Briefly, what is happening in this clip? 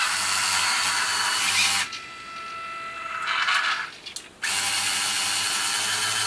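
Small electric motors and gears of a Robbe Linde H50 RC model forklift whirring in long stretches with a steady whine as it lifts and carries a load, stopping briefly between moves.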